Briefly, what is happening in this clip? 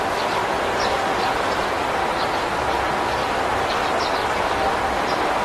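Outdoor city ambience.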